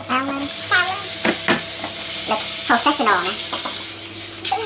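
Beef slices hit a hot oiled pan and sizzle. The sizzle starts right at the beginning, and chopsticks stir the meat with a few sharp clicks against the pan.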